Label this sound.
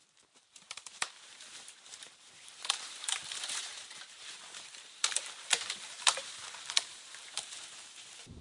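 dry leaves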